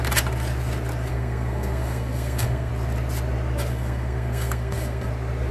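Light clicks and crinkles of a thin clear plastic food container being handled as cake slices are set into it, over a steady low hum.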